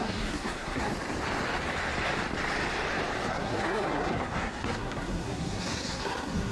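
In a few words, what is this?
skiing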